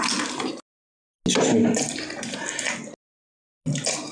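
Close-miked wet eating sounds: chewing and slurping spaghetti and food, with clicky mouth noises. The sound cuts to dead silence twice, about a second in and again past the three-second mark.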